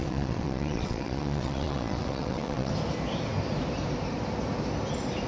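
Steady low outdoor background rumble with a few faint, short high chirps scattered through it.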